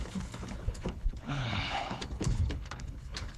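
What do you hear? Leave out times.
Hounds scrambling into a metal dog box on a pickup truck: claws and feet clatter and knock on the metal in quick irregular taps.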